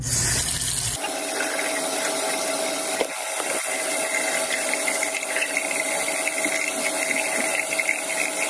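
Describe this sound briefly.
Bathroom sink tap running steadily into the basin, with a steady hum-like tone under the hiss of the water.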